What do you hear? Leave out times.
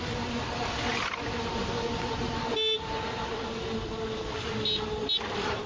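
Wind and road noise while riding a two-wheeler in traffic, with vehicle horns.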